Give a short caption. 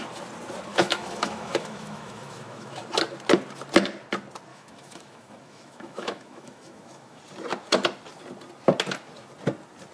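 Scattered plastic clicks and knocks at irregular intervals as a car's rubber air intake duct and plastic air cleaner box cover are handled and pressed back into place.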